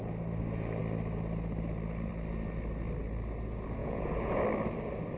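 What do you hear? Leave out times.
Mi-17 helicopter's twin turboshaft engines and main rotor running steadily as it taxis off the runway to its parking spot after landing, gradually getting a little quieter.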